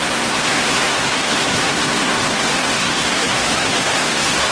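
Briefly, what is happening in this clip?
Heavy summer downpour, a steady hiss of rain, with rolls of thunder.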